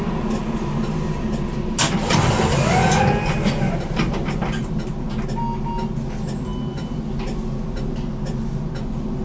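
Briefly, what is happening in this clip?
BN GTL8 tram running over a steady low hum, its drive whine falling slowly in pitch as it slows for a stop.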